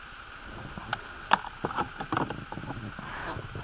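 A few faint clicks and rustles of handling aboard an inflatable PVC boat over a steady hiss, with one sharper click at the very end.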